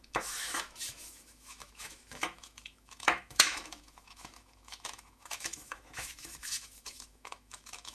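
Cardstock being handled and pressed in the hands, rustling and crackling, with two sharp cracks a little over three seconds in. It is a stiff glued card panel, made rigid by wetting, embossing and heating, being pressed onto its folded card base.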